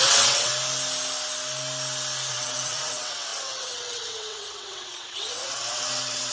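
DeWalt angle grinder with an abrasive disc starting up and grinding the end grain of a wooden log beam. Its whine settles to a steady pitch, sags slowly under the work, then spins back up about five seconds in.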